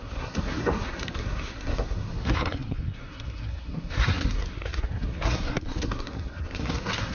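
Wind buffeting a chest-mounted camera's microphone as a mountain bike descends a dirt trail at speed, a steady low rumble of air and tyres. Frequent sharp knocks and rattles of the bike over rough ground.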